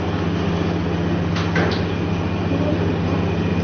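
Automatic roti-making machine running: its electric-motor drive gives a steady low hum, with a brief click partway through.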